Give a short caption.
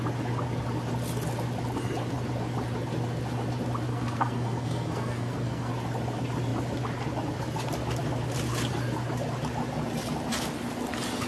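Aquarium filter running: a steady trickle of water over a low, constant motor hum.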